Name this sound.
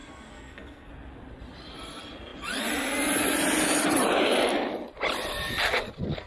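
RC car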